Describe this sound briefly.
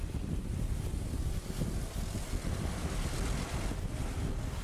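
Heavy wind buffeting on the microphone of an onboard camera on a moving road bike, a loud, steady low rumble.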